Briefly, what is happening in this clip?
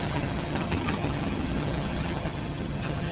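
Freight cars of a manifest train rolling past: a steady rumble of steel wheels on rail, with scattered clicks as the wheels pass over the rail joints.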